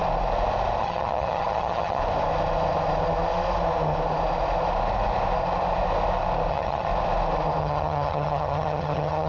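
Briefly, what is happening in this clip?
Radio-controlled model jet in flight, heard from a camera mounted on the plane: a loud, steady drone of its motor mixed with air rushing over the microphone, with no change in pitch or level.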